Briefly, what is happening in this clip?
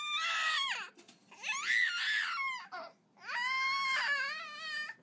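Baby shrieking in long, very high-pitched squeals that waver in pitch, about four in a row with short breaks between them.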